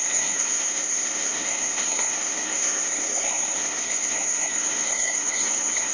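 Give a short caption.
Crickets trilling in a steady, continuous high-pitched chorus, with a few soft clicks scattered through it.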